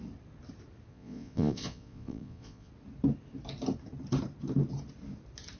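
Small cosmetic sample sachets being handled and sorted: a string of light crinkles and taps, spaced irregularly.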